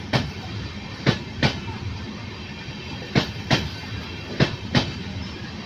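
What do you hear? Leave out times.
LHB passenger coaches rolling past, their wheels clicking over rail joints in quick pairs and clusters over a steady rumble.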